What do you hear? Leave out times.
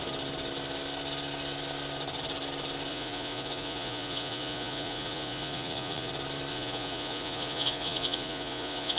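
Light aircraft's piston engine idling steadily, with a few short clicks scattered through.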